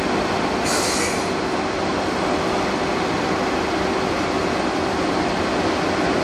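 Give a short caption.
EF81 electric locomotive standing still with its onboard equipment running, giving a steady hum with one held tone.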